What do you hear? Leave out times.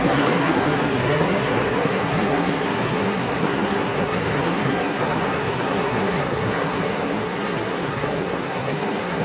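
Dynamite-blasted rock and debris sliding down a steep mountainside: a steady rushing rumble of falling rock that slowly fades.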